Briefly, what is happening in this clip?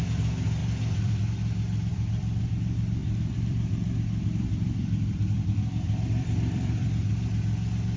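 Turbocharged 4.1-litre stroker Buick V6 of a 1987 Regal Turbo T idling steadily.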